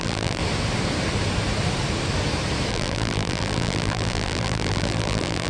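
A waterfall pouring over a sandstone ledge into its plunge pool: a steady, even rush of falling water that does not let up.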